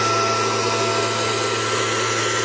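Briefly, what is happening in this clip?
Cifarelli MB90 backpack power mist-blower running steadily while spraying: the two-stroke engine's drone with the rush of air from its blower and nozzle, holding an even pitch and level.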